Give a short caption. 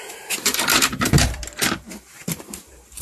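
Irregular knocks and clicks with some rustling between them.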